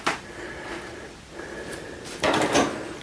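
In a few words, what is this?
footsteps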